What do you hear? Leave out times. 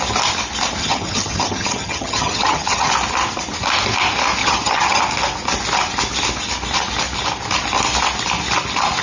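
Manual whisk beating instant coffee, sugar and cold water in a clear plastic tub: rapid, rhythmic clicking and tapping of the whisk against the plastic as the mixture is whipped toward a foam.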